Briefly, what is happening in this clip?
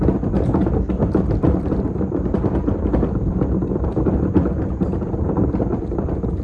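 Empty wheeled trash can pulled over a gravel driveway, its wheels rumbling and clattering continuously over the stones, loud, along with footsteps on gravel.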